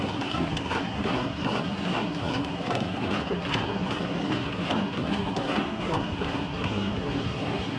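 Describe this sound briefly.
Bait-fish processing plant machinery running with a steady hum under a rain-like hiss of water sprays.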